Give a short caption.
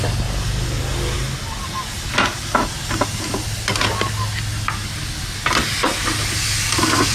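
Metal barbecue tongs clicking and clacking against the grill grate and the shells of halved mud crabs as they are laid on the hot grill, over a steady sizzling hiss and a low hum.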